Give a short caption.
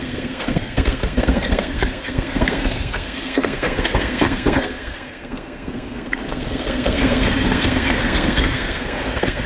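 Mountain bike rolling fast down a rooty, rocky dirt trail: tyres rumbling on the ground and the bike rattling.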